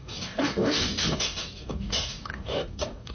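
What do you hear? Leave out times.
A dog whining and grumbling in short separate bursts, several times over, vocalising for attention.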